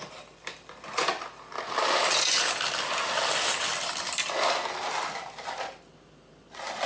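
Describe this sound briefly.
Kitchen clatter: a few sharp knocks and clicks.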